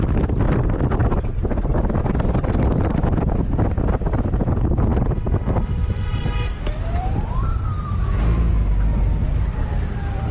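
Wind buffeting the microphone over the low rumble of a vehicle on the move, with crackling hits. About halfway through, a horn-like tone sounds for just over a second, followed by a siren-like wail that rises quickly and then falls slowly.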